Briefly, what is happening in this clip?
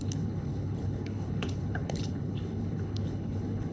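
Italian greyhound puppy chewing on a hand-held dental chew, its teeth making a string of small irregular clicks and crunches.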